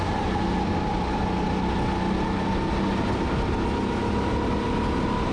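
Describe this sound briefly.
Racing kart engine running at high revs under steady noise.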